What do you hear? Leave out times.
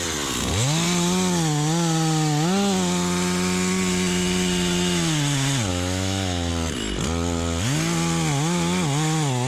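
Stihl MS 460 two-stroke chainsaw cutting into a tree trunk near full throttle, its engine note sagging and recovering as the chain bites into the wood.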